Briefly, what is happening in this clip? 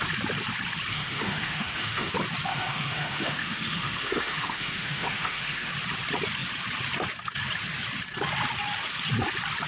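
Steady outdoor hiss like running water.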